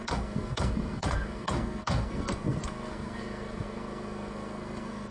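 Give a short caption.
Hammer striking a chisel driven into a wooden boat's hull planking to knock out rotten planks. The blows come in groups of sharp strikes.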